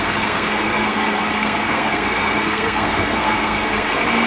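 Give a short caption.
Electric kitchen blender running steadily while puréeing basil into pesto: an even motor whir with a steady hum.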